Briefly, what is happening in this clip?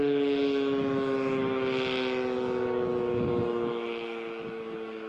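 ACA Banshee 115 electromechanical outdoor warning siren sounding the attack signal.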